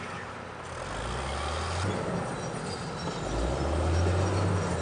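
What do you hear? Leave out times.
Diesel engine of a heavy tracked crawler tractor working under load against an overturned railcar, its pitch stepping up and down as the throttle changes, over a broad rushing noise with a thin steady high whine.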